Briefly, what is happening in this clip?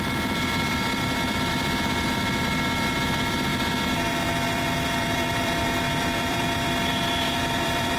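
Mil Mi-171 helicopter running steadily: several constant high whining tones over a dense low rumble.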